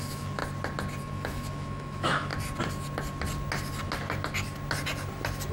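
Chalk writing on a chalkboard: a string of sharp taps and short scratches as letters and symbols are written, with one longer scratchy stroke a little before halfway. A faint steady hum lies underneath.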